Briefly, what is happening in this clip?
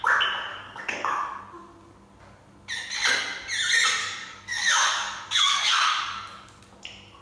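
Pet parrots squawking and whistling.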